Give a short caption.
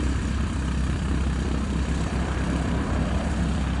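Bombardier Dash 8 Q400 turboprop at takeoff power, its two six-bladed propellers giving a loud steady drone with a strong low hum during the takeoff roll.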